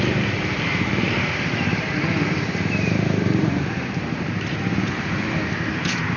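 Street traffic noise: motorcycles and cars passing steadily on the road, with a short click near the end.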